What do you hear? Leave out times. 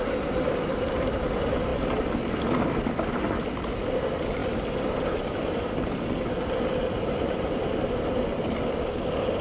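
Mountain bike rolling along a rough dirt trail: a constant rush of tyre and wind noise, with a steady mid-pitched whine over it and a few faint clicks.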